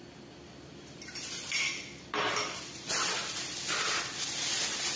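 A hand mixing a kibe mixture of soaked bulgur wheat, ground beef and raw egg in a plastic bowl. A light tap and then a sharp knock come about two seconds in, followed by repeated swishes of the mixture being worked, about one a second.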